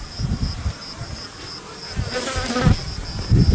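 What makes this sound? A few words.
insect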